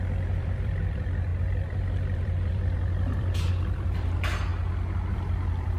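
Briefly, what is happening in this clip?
Dodge Challenger SRT's V8 idling through a muffler-deleted exhaust, a steady deep rumble.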